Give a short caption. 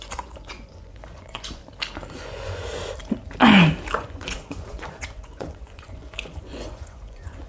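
Close-up eating sounds of people chewing mouthfuls of biryani: wet chewing and many small mouth clicks, picked up by a clip-on microphone.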